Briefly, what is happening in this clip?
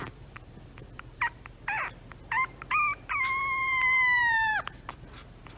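Very young French bulldog puppy whining: a few short high squeaks.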